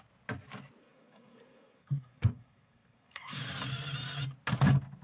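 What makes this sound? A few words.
toy motor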